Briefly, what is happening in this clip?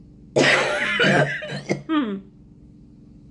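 A woman coughing.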